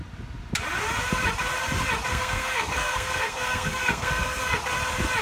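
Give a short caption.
A Ford 6.2L gasoline V8 being cranked over on its starter motor without firing, for a compression test on cylinder five.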